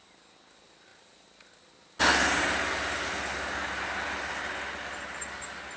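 A motor vehicle driving close by: steady engine and road noise that starts suddenly about one and a half seconds in and slowly fades as the vehicle pulls away. Before it there are only a few faint clicks.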